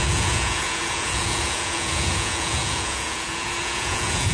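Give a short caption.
Angle grinder with a sanding disc on a rubber backing pad, grinding the flat of a steel knife blade.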